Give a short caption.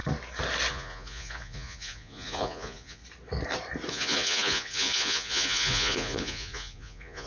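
Biting into and chewing a grilled shawarma wrap, with its paper wrapper crinkling in the hands.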